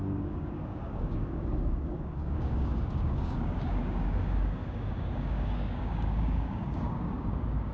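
City street noise: a steady low traffic rumble, with a car driving past.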